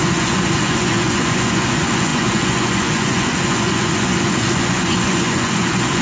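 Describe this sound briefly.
Steady drone of a ventilation or air-conditioning system, with a low rush of moving air and a faint steady hum that does not change.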